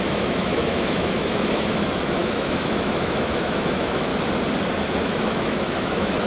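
River water rushing steadily over rocks through a small rapid.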